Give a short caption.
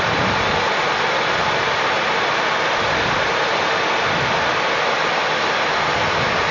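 Steady rushing air noise on the flight deck of a Boeing 737 in flight on approach, with no change in level.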